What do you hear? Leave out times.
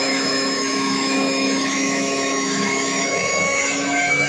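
Angle grinder on an automatic test rig cutting a 16 mm stainless steel rod with a 4.5-inch, 1 mm thin cut-off wheel: a steady motor whine and grinding noise under load.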